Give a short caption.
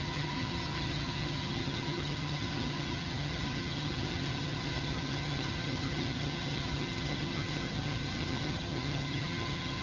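Steady running noise in the driver's cab of a classic NMBS electric multiple unit at speed: a low rumble of motors and wheels on the track.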